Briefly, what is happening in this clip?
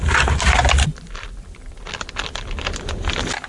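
Clear plastic bag crinkling and crackling as it is handled together with a plastic water bottle.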